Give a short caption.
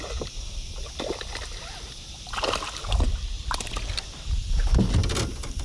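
Largemouth bass thrashing and splashing at the surface beside a small boat as it is reeled in and landed.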